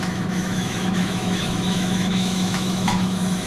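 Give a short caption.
Grill brick scrubbed back and forth across a hot steel flat-top griddle wet with lemon juice, a continuous rough rubbing and scraping. A steady low hum runs underneath.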